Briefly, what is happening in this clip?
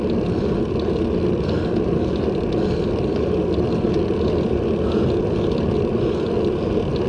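Steady rushing wind and road noise on a bicycle-mounted action camera riding at about 20 km/h.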